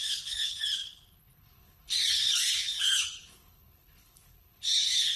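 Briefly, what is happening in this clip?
Indian ringneck parakeets squawking loudly and repeatedly.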